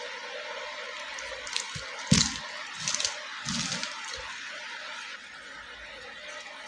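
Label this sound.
plastic packaging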